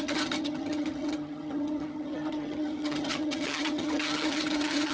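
CNC router spindle running with a steady whine while its bit carves a wooden door panel, with irregular crackling from the cut.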